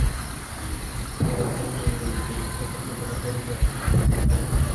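Steady high-pitched drone of insects in the surrounding forest, with a few low thumps about four seconds in.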